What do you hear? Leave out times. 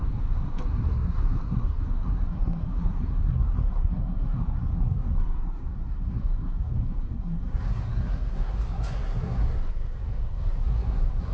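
Nissan Kicks with its 1.6-litre four-cylinder engine being driven, a steady low rumble of engine and road noise.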